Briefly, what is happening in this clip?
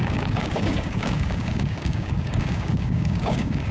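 Wind buffeting the microphone of a moving power wheelchair: a low, gusty rumble.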